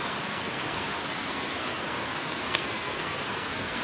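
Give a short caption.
Steady rush of water flowing over the rocks and small cascades of a forest stream below a waterfall, even and unbroken, with a few faint knocks.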